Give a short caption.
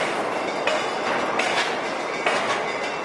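Forging machine working a red-hot nickel-alloy bar: loud, continuous machinery noise packed with rapid, irregular metal knocks, over a faint steady high whine.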